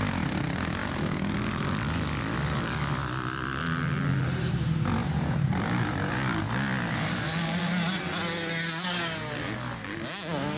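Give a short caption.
Motocross bike engines revving hard as the bikes ride the dirt track, the engine note repeatedly climbing and dropping as they accelerate, shift gears and back off into corners.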